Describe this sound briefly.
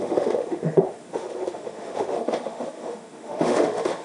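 Cardboard shipping box being opened by hand.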